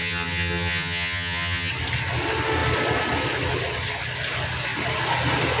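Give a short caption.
Wind rushing and buffeting over the microphone. Under it, the faint hum of a Sky Surfer X8 RC plane's electric motor and propeller comes and goes in short stretches.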